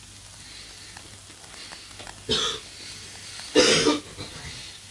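A woman coughing twice while eating, about a second apart, the second cough louder; a few faint mouth clicks follow.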